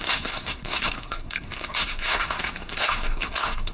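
Foil wrapper of a baseball card pack being torn open and crinkled by gloved hands: a run of irregular sharp crackles and rips, the loudest two a little after three seconds in.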